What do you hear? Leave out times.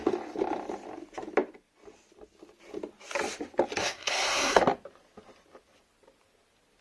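Clicks and scraping of tools being handled against a soft plastic RC car body.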